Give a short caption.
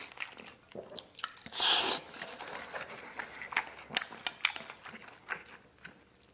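Close-up eating of braised pork belly and rice with chopsticks from a ceramic bowl.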